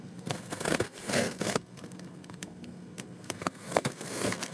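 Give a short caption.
A cardboard shipping box being opened by hand: packing tape cut and torn off, with crinkling and scraping of the cardboard in irregular bursts. A steady low hum runs underneath.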